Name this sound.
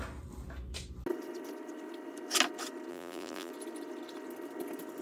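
paintbrush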